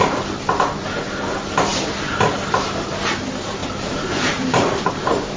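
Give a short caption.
A massage therapist's hands rubbing and sweeping over oiled skin in short semicircular strokes of the 'washing' massage technique.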